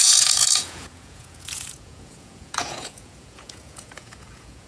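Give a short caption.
Small plastic toy containers and packets being handled and shaken out over slime: crinkling, clicking and rattling as sequins, beads and glitter spill out.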